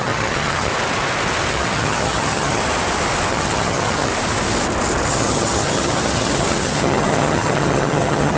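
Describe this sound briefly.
Wind rushing over a camera microphone held out of a moving car's window, mixed with tyre and road noise.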